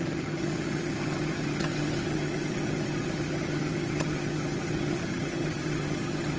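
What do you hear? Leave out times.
Steady hum of a small engine running at constant speed, typical of a portable generator powering a moth-trap light.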